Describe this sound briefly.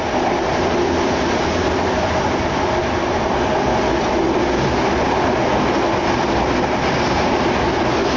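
Yokohama Municipal Subway Blue Line train running between stations, heard from inside the passenger car: a loud, steady rumble of wheels and motors.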